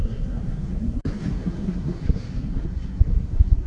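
Low rumble and irregular soft knocks of a handheld camera being carried while walking with bags. The sound briefly cuts out about a second in.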